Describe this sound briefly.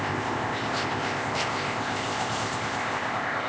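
Pressure washer spraying water against the side of a fire truck: a steady hiss of spray over a constant low motor hum.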